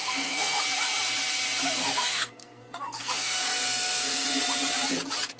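Cordless drill-driver running at the wooden mounting board of a microwave oven transformer, in two long steady runs with a short pause about halfway through. Its motor whine stays level in pitch.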